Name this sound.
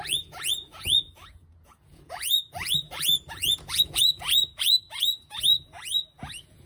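guinea pig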